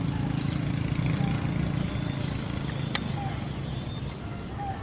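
A steady low engine hum, slowly fading, with faint short bird chirps over it and one sharp click about three seconds in.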